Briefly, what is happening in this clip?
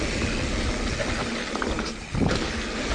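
Wind buffeting a GoPro's microphone as a mountain bike descends a dirt downhill trail at speed, with tyres rolling on dirt and scattered knocks and rattles as the bike hits bumps.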